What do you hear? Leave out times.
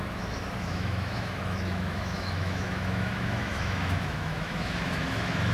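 Distant jet roar of an Airbus A330-243 with Rolls-Royce Trent 700 engines cruising high overhead.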